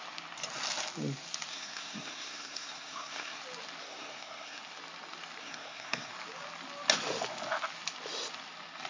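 Spaghetti being stirred and tossed with a fork in a hot pan over a steady sizzle. A few sharp scrapes and clinks of the fork against the pan cut through it, the loudest about half a second in and near the end.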